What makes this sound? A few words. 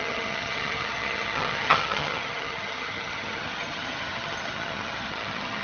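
forestry harvester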